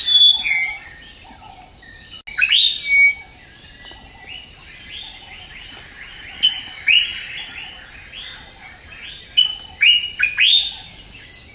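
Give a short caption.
Many small birds chirping.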